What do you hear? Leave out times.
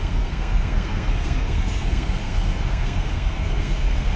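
A steady low rumble, strongest in the deep bass, with no clear pitch or rhythm.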